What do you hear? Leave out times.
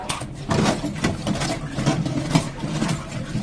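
Tap water running into a plastic colander while hands rub and stir a batch of small, round katarua mushrooms, which clatter against each other and the colander in a quick, uneven run of clicks.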